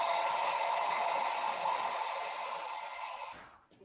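Handheld hair dryer blowing steadily over freshly painted fabric to dry the paint, growing gradually quieter and stopping just before the end.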